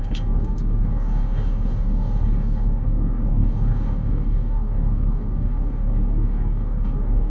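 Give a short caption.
Steady low hum of a car heard from inside the cabin as it idles and creeps along in slow, backed-up traffic, with a few faint clicks scattered through it.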